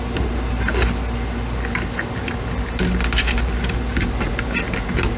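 Scattered small clicks and taps as a rubber drive belt is worked onto the flywheel of an opened cassette recorder, fingers knocking against its plastic case and metal transport parts. The sharpest clicks come about three seconds in and again a little after five.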